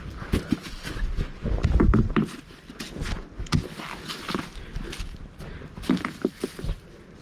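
Sandstone rocks of a campfire ring knocking and clacking against each other and the gravelly ground as the ring is taken apart by hand, with scuffing on dry earth between the knocks. Several separate knocks, the sharpest a little under three and a half seconds in and again about five and a half seconds in.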